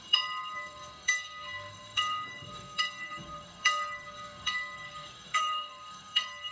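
Steam locomotive bell of Canadian National 89 ringing in a steady swing, a clear metallic stroke a little more than once a second, each ring carrying on until the next.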